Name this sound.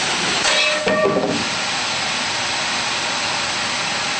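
cutting machine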